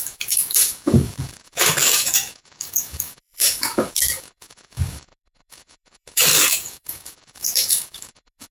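Plastic K'nex pieces being handled and snapped together: a string of short clicks and rustling scrapes with pauses between them.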